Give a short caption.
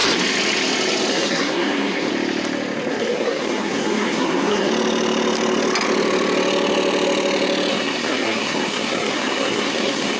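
Kubota RTV-X1100C utility vehicle's three-cylinder diesel engine idling steadily.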